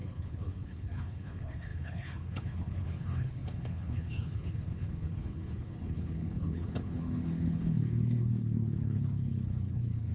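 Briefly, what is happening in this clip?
Motor vehicle engines running nearby, swelling louder several times as vehicles pass.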